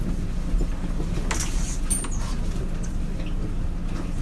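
Steady low rumble inside a JR West 223-series electric train's motor car, with scattered faint clicks and a brief hiss about one and a half seconds in.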